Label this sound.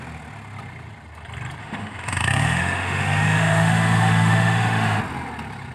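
tractor engine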